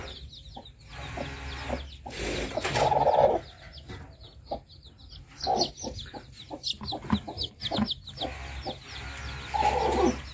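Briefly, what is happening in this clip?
Newly hatched chicks peeping continuously in rapid, high chirps, mixed with lower clucking calls and a few knocks from handling.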